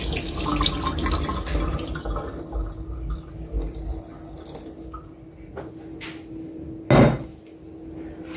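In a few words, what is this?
water pouring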